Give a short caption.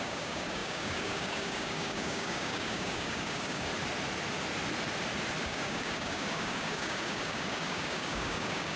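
Ocean surf washing up a sandy beach.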